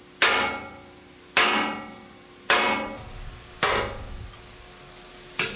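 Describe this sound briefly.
Hammer striking a steel pin punch against the rust-fused handle of a tank's armoured vision block.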